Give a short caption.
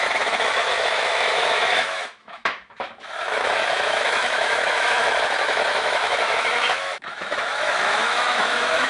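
Lynxx 40-volt battery chainsaw with a brushless motor cutting through pallet boards, the chain running at full speed in the wood. Several times the motor stops briefly and spins back up with a rising whine.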